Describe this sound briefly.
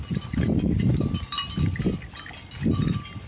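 Water buffalo grazing in shallow water close by: irregular low rustling and splashing bursts as they pull at grass and shift their feet, with a faint, wavering high tone in the background.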